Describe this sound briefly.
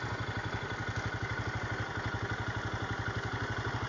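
Motorcycle engine running steadily while riding along a road, its firing pulses even and unbroken.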